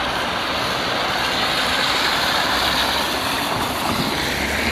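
Steady rain on a city street, with traffic passing over the wet road and a low engine hum underneath. The hiss swells a little in the middle.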